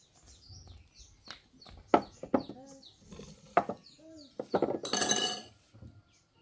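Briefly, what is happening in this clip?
Bowls and spoons clinking and knocking on a wooden table.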